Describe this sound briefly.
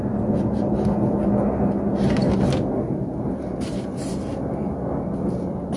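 Hardwood deck panel being lifted off its framing and handled: light rubbing and clicks of wood.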